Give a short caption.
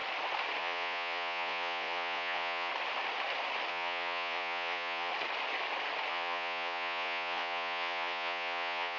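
Small waterfall splashing over rocks: a steady, unbroken hiss of falling water.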